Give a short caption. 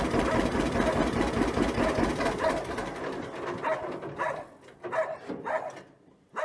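1954 John Deere 60's two-cylinder gas engine starting and running.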